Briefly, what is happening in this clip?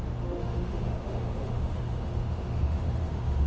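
Steady low background rumble with no speech, such as room or street noise.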